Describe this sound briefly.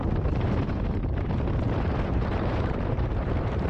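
Steady rumble and wind buffeting from a moving truck, with the wind hitting the microphone at the open side window. The noise holds even throughout with no breaks.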